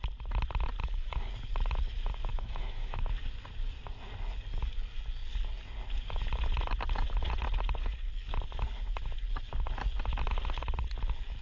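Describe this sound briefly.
Santa Cruz Megatower enduro mountain bike ridden fast down a rough dirt trail, heard from a bike-mounted action camera: wind buffets the microphone in a constant heavy rumble, over which the bike rattles and clatters with the tyres running over dirt and leaves.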